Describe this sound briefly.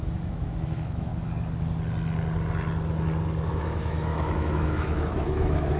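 Gianetti 70 motor yacht's engines running with a steady drone as it passes.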